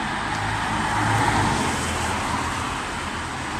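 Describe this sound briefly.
Railway level crossing warning alarm beeping in a steady repeating pattern.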